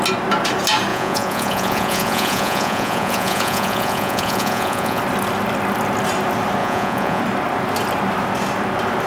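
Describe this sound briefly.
Metal ladle knocking a few times against a stainless stockpot and tray as boiled pork pieces are lifted out of broth, with liquid dripping and sloshing, over a steady background hum.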